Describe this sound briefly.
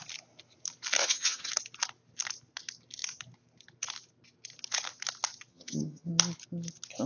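Wrapper of a football trading-card pack crinkling and tearing as it is ripped open by hand, in a long run of crackly rustles.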